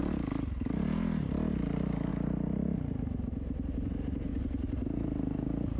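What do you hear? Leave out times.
Off-road dirt bike engines on a rough wooded trail: a few knocks early on.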